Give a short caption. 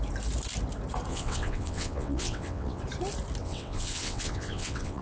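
Scissors snipping repeatedly through fresh dandelion and herb Robert stems and leaves, a run of short, irregular crisp snips as the herbs are chopped small.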